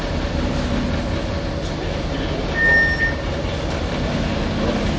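Tugboat engines running, a steady low rumble, with a short high tone about three seconds in.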